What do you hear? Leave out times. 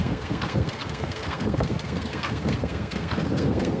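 A tractor engine runs steadily under load, pulling a small square baler that knocks and rattles as it picks up and packs hay into bales.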